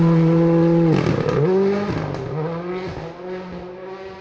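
Rally car engine held at high revs, then about a second in the revs drop and climb again through quick gearshifts as the car pulls away and fades into the distance.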